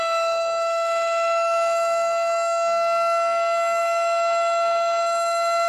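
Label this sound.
siren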